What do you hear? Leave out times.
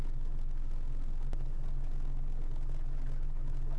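Small boat's engine running steadily at slow speed, an even low hum.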